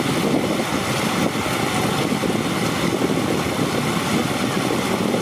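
Floodwater rushing and splashing through a gap in a low earth bank, a steady, even noise of fast shallow water.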